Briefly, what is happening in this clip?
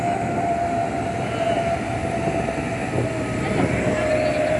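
Truck driving on a mountain road, heard from on board: engine and road noise with a steady whine that slowly drops a little in pitch.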